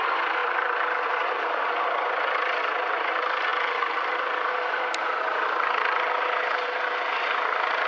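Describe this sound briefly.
Helicopter hovering, a steady, unbroken rotor and engine drone.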